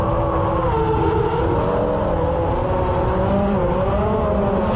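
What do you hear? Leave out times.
FPV racing quadcopter's DYS Storm 2207 2550kv brushless motors with Gemfan tri-blade props whining, several pitches rising and falling together as the throttle changes through the flight. Underneath is a rough low rumble of wind buffeting the onboard microphone.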